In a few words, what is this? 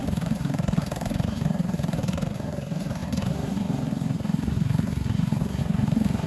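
loader engine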